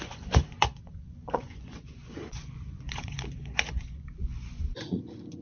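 Clear plastic binder and pouch with paper cash being handled: scattered light clicks and crinkles.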